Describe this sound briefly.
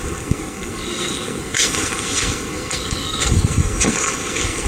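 Pruning shears snipping through woody gardenia (kaca piring) branches.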